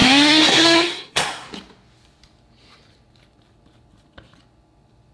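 Single-serve blender whipping heavy cream: the motor is run for about a second, its whine rising in pitch as it spins up, then stops with a click. A few faint clicks follow as the cup and blade unit are handled.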